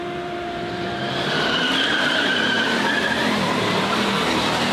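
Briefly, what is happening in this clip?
Car engine revving hard with tires squealing.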